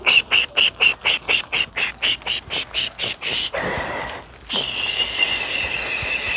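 Animal calls: a rapid series of short high chirps, about five a second, for nearly four seconds, then after a short pause a steady high trill.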